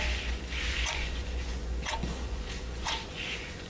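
Countdown timer ticking once a second, four ticks, over a low steady hum.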